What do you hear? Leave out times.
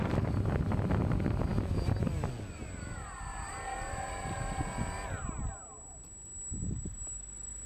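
DJI Phantom quadcopter's motors and propellers running steadily.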